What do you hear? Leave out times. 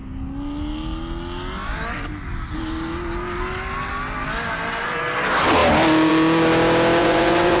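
Camaro ZL1's supercharged V8 accelerating hard under full throttle.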